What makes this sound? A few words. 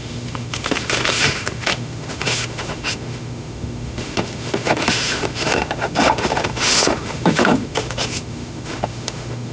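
paper pages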